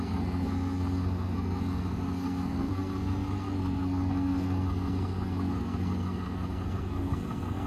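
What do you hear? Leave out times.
Heavy diesel engine of earthmoving machinery running steadily, its note shifting slightly now and then, with three short sharp knocks spread through.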